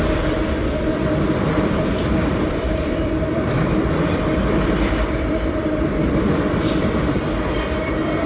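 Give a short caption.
Freight train of enclosed autorack cars rolling past: a steady rumble of steel wheels on rail with a constant hum and occasional clicks from wheels crossing rail joints.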